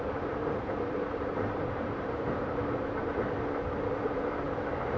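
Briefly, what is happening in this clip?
JR East E131-600 series electric train heard from inside the motor car while running.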